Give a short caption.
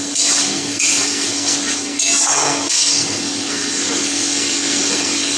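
Metal spatula scraping and clinking against a metal kadai while food is stirred.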